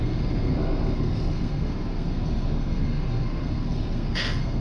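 Keihan Katano Line commuter train running, heard from inside the carriage: a steady low rumble, with one brief sharp noise near the end.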